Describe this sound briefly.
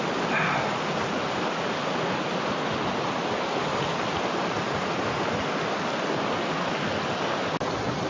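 A small mountain stream rushing over rocks and little rapids: a steady wash of running water.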